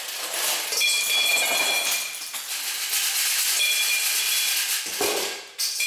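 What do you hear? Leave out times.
Dry rigatoni pasta poured from its cardboard box into a steel cup and stainless mixing bowl.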